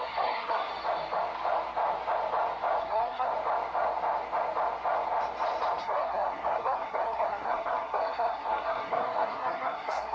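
Sound-equipped HO-scale model of Texas & Pacific 2-10-4 steam locomotive #610 (Broadway Limited Paragon 3) working under way. Its onboard speaker plays a steady, even rhythm of steam exhaust chuffs.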